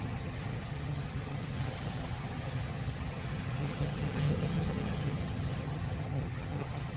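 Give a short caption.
Small waves washing against shoreline rocks, with wind rumbling on the microphone.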